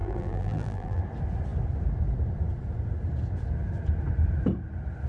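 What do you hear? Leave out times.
Inside an electric commuter train as it pulls away from a station: a steady low rumble of wheels on rail.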